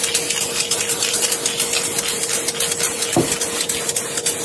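Aerosol spray-paint can spitting in rapid, uneven hissy spurts as it runs nearly empty, with a single knock about three and a half seconds in.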